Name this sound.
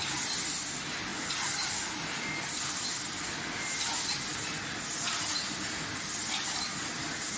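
packaging machine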